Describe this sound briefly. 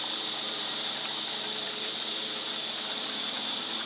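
Steady, high-pitched chorus of insects.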